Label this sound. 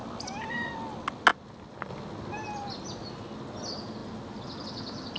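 cat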